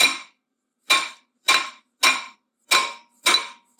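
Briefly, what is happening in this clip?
Hammer blows knocking a stuck brake disc off the front hub of a Renault Trafic van.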